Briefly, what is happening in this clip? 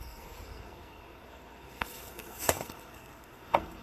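Footsteps on leaf litter and twigs.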